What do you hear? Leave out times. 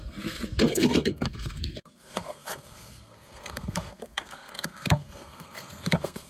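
Farrier's hoof rasp filing a horse's hoof wall in rapid, continuous back-and-forth strokes.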